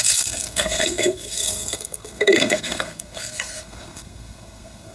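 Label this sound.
tearing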